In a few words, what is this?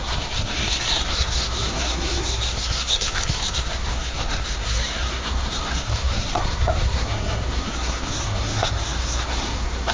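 polishing cloth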